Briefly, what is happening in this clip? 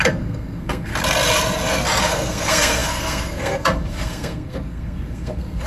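A steel rod sliding into a VW Beetle floor pan's central tunnel, scraping and rubbing against the metal.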